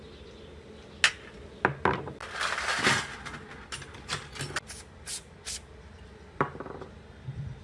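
Rusty aerator motor housing and hand tools knocking and scraping on a metal tray: a few sharp metallic clinks, a rougher scraping rattle about two and a half seconds in, then a run of light clicks.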